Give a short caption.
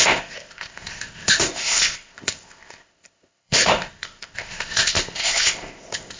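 Steambow AR-6 Stinger pistol crossbow shooting bolts in quick succession.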